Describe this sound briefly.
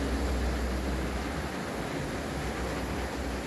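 JEP 0-scale tinplate electric locomotive running on three-rail tinplate track, a steady rattling clatter of metal wheels on tin rails with a low hum underneath.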